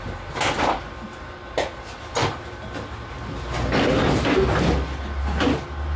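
A few separate knocks and clunks, with a short spell of clattering about three and a half to four and a half seconds in, over a low steady hum.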